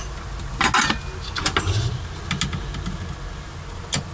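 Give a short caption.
Light clicks and taps from handling an electrolytic capacitor against a circuit board.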